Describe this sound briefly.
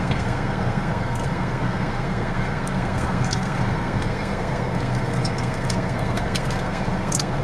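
Steady hum of a car idling, heard from inside the cabin, with scattered small clicks and crinkles as a plastic dipping-sauce cup is peeled open and handled.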